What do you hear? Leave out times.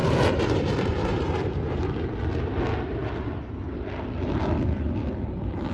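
Fighter jet engine roaring overhead.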